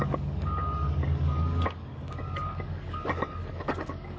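A vehicle's reversing alarm beeping at one steady pitch, a little more than once a second, over an engine's low running. The engine drops in level about halfway through, and the beeps stop about three seconds in. A few sharp clanks are heard among them.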